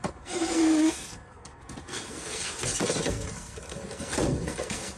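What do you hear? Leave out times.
Rummaging through a dumpster: cardboard boxes, plastic and fabric rustling and scraping.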